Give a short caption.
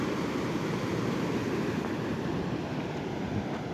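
Water pouring over a concrete weir and crashing into the churning pool at its foot.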